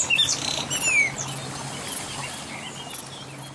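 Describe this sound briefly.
Birdsong ambience of short chirping calls.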